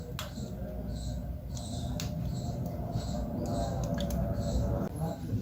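Small flex-cable connectors on a smartphone motherboard being pressed home by fingertip: two small sharp snap clicks about two seconds apart, then a few fainter ticks, over quiet handling of the phone.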